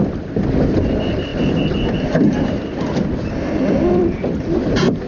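Wind buffeting the microphone with water rushing along the hull of a sailing dinghy under way. One sharp knock near the end.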